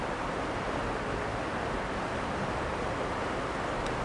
Depuis la passerelle St Laurent réservée aux piétons et cyclistes, les remoux de l'Isère et les passants.